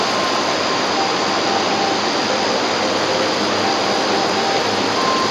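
Steady rush of a mountain stream and small waterfall pouring into a rocky pool, an even hiss with no breaks.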